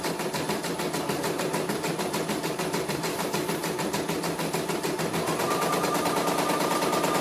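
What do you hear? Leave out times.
CNY E900 computerized embroidery machine stitching a test design: a rapid, steady needle clatter.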